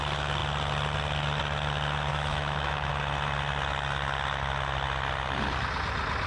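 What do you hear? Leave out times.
Ford farm tractor engines working hard under load, pulling ploughs, as a steady low engine drone.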